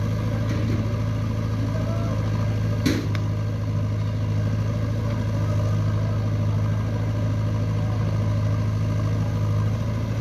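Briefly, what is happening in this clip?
Steady diesel engine drone from a working backhoe loader and an idling tractor.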